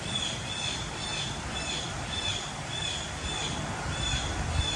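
A bird calling over and over outdoors: short high calls about twice a second, over a low steady rumble.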